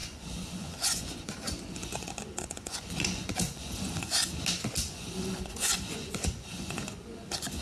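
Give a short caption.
Pokémon trading cards being slid one by one across a stack held in the hands: faint, irregular scrapes and flicks of card stock rubbing on card stock.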